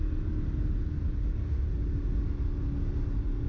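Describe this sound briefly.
2011 Ducati Monster 696's air-cooled L-twin engine through its stock exhaust, heard from the rider's seat while cruising at a steady speed.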